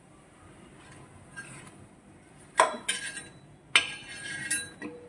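A steel spatula clinking and scraping against a black iron pan as fried raw-banana slices are lifted out. After a quiet start come two sharp clinks about a second apart, then a few lighter knocks.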